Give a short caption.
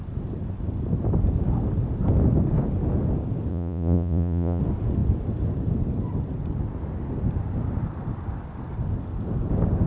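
Wind buffeting the camera's microphone: an uneven low rumble that swells and fades in gusts.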